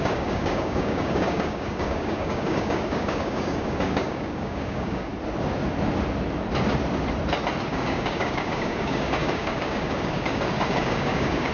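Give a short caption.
New York City subway trains of R142/R142A cars running on elevated track.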